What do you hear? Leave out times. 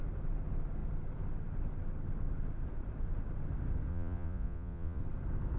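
Honda Rebel 1100's parallel-twin engine running steadily at a cruise of about 35 mph, under wind noise and the hiss of tyres on wet pavement.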